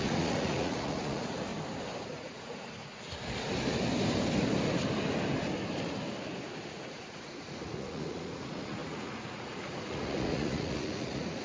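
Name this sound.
sea waves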